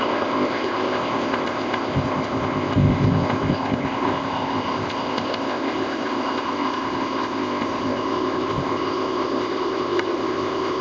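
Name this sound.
electric motorbike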